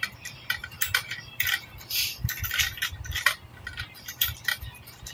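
Scattered light clicks and taps of a tripod stand's parts being handled and adjusted during assembly.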